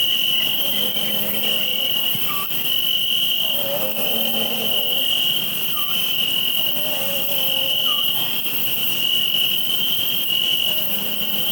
Primary School, Pokrovka, Mykolaivska oblast, Ukraina - Roaring cow at night
Roaring cow at night
Suavas Lewy
Pokrovka, Mykolaivska oblast, Ukraine, 28 August 2015